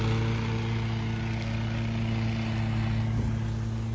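Commercial lawn mower engine running steadily at a constant throttle, a strong, even hum.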